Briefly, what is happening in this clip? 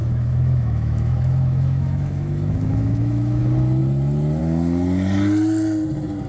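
Ferrari F430 V8 pulling away under acceleration.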